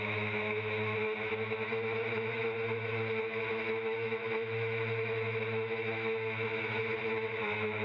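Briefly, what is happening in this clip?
DJI Flame Wheel 450 quadcopter's four brushless motors and propellers running steadily, heard up close from the camera on its frame: a steady drone with a strong held tone that shifts slightly in pitch now and then as the motors adjust.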